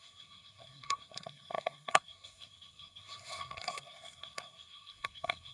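Scattered sharp knocks and slaps, the loudest a little over one and a half seconds in, with rustling in between, from handling a freshly caught tilapia and fishing line on the ground. A steady high-pitched hum runs underneath.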